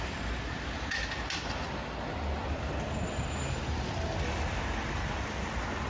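Road traffic with an electric single-deck bus driving past close by: a steady low rumble of tyres and traffic. Two sharp clicks come close together a little under one and a half seconds in.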